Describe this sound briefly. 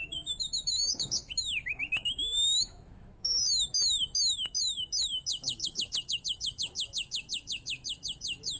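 Bamboo bird-call whistle blown by mouth, imitating a songbird: high whistled notes sweeping up and down in short phrases with brief pauses.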